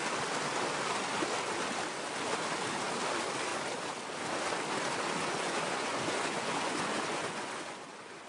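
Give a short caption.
Mountain stream rushing steadily.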